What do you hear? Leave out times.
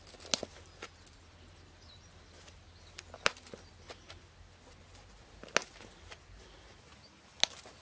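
Flint arrowhead pressure-flaked with a hand-held pressure flaker.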